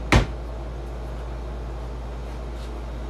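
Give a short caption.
A few sharp clicks and knocks over a steady low hum.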